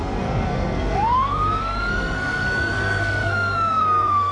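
Police car siren in a slow wail: the pitch falls, climbs sharply about half a second in, then sinks slowly again, over a low rumble.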